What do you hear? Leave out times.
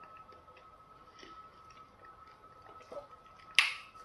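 Close-miked eating sounds of pounded yam and okra soup being eaten by hand: four sharp wet smacks and clicks.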